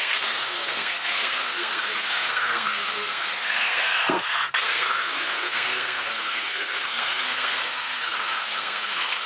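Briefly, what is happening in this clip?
An angle grinder with a cutting disc cuts through the rusty steel of an old reel mower's frame. The motor pitch drops and recovers several times as the disc bites. Before that, a run of short, irregular scraping and clattering bursts comes from the metal parts being worked.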